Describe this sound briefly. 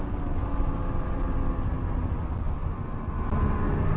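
Snowmobile engine running under way, its pitch rising and falling again and again as the throttle is worked, over a steady low drone.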